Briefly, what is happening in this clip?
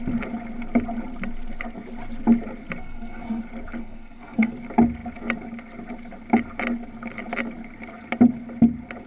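Outrigger canoe under way: water rushing and slapping along the hull, with frequent irregular knocks and splashes from the paddle strokes. A steady hum runs underneath.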